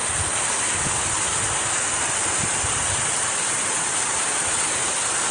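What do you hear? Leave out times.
Steady rushing and splashing of a small waterfall pouring down a rock face into a pool.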